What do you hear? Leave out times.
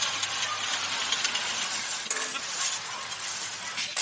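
Battlefield background noise with gunfire and artillery reports.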